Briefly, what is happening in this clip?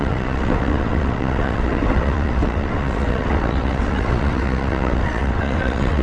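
Sotetsu commuter train running at about 60 km/h, heard from inside the car: a steady rolling rumble of wheels on rail.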